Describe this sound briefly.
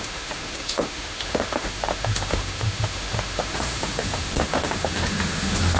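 Knife and fork cutting a crisp waffle on a bamboo board: two stretches of scraping as the knife saws through, among many light clicks and taps of the metal cutlery on the wood.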